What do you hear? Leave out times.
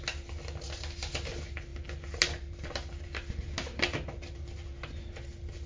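A folded sheet of paper being unfolded and smoothed out by hand.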